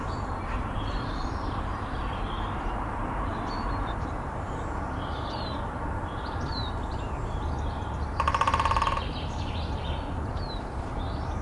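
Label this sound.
birds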